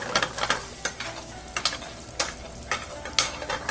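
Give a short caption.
Mushrooms and chopped bacon sizzling in a stainless steel frying pan while a spoon stirs them, clicking and scraping irregularly against the pan.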